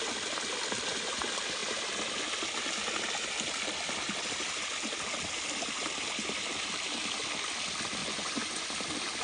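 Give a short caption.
Water running down a wet rock face and into a shallow pool below.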